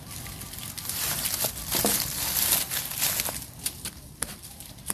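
Bamboo leaves and stems rustling and crackling as they are pulled and pushed apart by hand, with a few sharp snaps.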